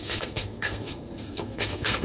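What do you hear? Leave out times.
A deck of tarot cards being shuffled by hand, in a quick, uneven run of card snaps.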